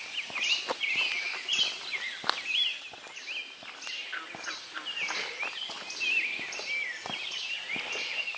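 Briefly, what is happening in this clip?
Dawn chorus of many songbirds singing at once in woodland, with steady footsteps on a gravel road.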